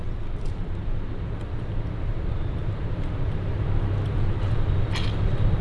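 Steady low hum and rumble of background noise, with a faint click about five seconds in.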